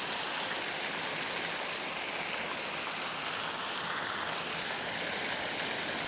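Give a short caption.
Water from a bronze public fountain falling in many thin streams from the rim of its basin into the pool below: a steady splashing.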